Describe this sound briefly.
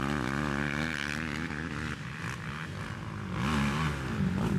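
Several racing ATV engines revving, their pitch rising and falling again and again as the throttles open and close, more than one engine at a time.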